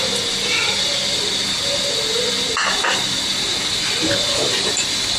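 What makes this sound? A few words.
mixing bowl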